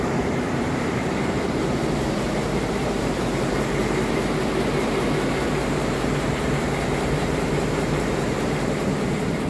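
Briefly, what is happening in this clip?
Loud, steady machinery noise of a container ship's engine room with diesels running.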